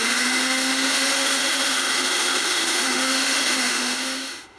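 Preethi mixer grinder running with a small steel jar, grinding coconut to extract coconut milk. The motor spins up at the start, runs steadily and loudly, and switches off about four and a half seconds in.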